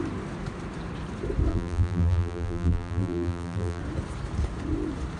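Domestic pigeons cooing, short low coos repeating every second or so. A few low knocks and rustles of handling about halfway through.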